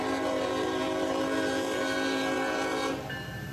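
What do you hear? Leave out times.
Norfolk Southern SD70IAC diesel locomotive passing close by, its EMD engine running loud with a deep rumble.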